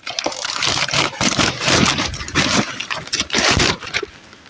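Wrapping paper being torn and crumpled as a present is unwrapped: irregular rips and crinkles, the loudest rip about three and a half seconds in.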